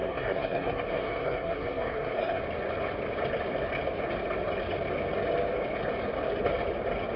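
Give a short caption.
Steady, unchanging background drone and hiss with no distinct events.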